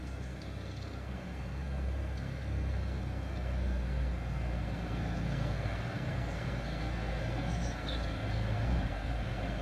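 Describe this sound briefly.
Outdoor background ambience.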